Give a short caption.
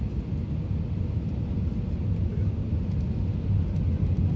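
Cabin noise inside an Airbus A319 on approach: a steady low rumble of airflow and its two IAE V2524-A5 turbofan engines.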